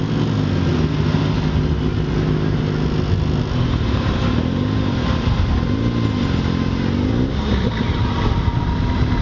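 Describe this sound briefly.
Several high-performance car engines idling and revving as the cars drive off one after another. Their pitch rises and falls in repeated sweeps over a steady engine drone.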